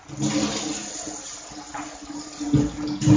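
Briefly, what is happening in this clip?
Soup broth boiling in a large aluminium pot on a gas stove, a rushing, bubbling water sound that comes in a few stretches with short breaks.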